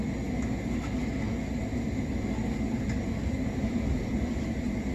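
Steady machinery hum and hiss, with a few faint light clicks as brass fittings are handled.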